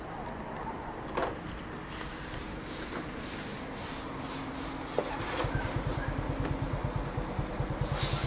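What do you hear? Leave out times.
Rubbing and handling noises with a sharp click.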